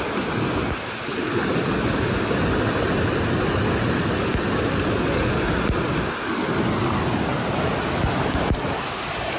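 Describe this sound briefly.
Steady rush of the Tiu Kelep waterfall and the rocky stream below it, an unbroken wall of water noise.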